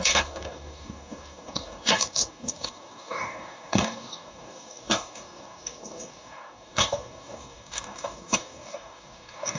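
Kitchen knife chopping on a wooden cutting board: sharp, separate knocks every second or two.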